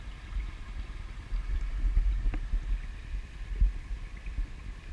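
Shallow creek water trickling over bedrock, under an uneven low rumble on the camera's microphone that swells about halfway through.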